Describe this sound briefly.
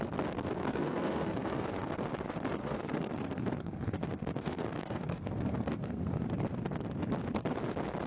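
Wind buffeting the microphone at downhill longboarding speed, over a steady rumble of urethane longboard wheels rolling on asphalt.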